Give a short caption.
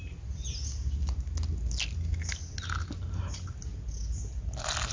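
Wood fire crackling under a covered wok, with faint bird chirps.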